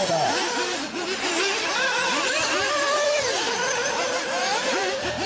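Several radio-controlled off-road buggies' small engines revving up and down over and over, their high whines overlapping as the cars race around a dirt track.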